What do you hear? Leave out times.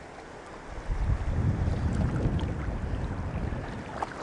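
Wind buffeting the microphone in three long gusts over the wash of choppy shallow water, with a few short ticks in between.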